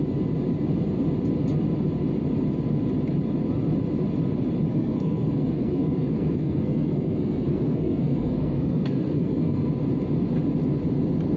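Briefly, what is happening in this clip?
Steady cabin noise of a jet airliner in flight: a constant low rumble of the engines and rushing air.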